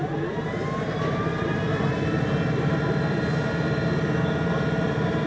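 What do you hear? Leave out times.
MAN Lion's City G CNG articulated bus with its MAN E 2866 natural-gas engine running steadily.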